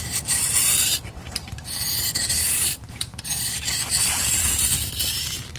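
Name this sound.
scissors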